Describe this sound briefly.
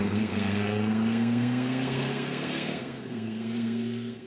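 Rally car engine revving hard as the car passes through a tight hairpin, the engine note climbing steadily under acceleration.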